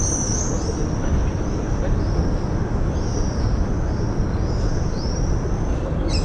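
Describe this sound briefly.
Several songbirds singing and calling.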